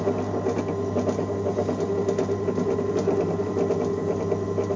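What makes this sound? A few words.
drill press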